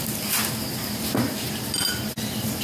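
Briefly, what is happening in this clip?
Kitchen handling sounds as hands season a raw chicken in a stainless steel bowl.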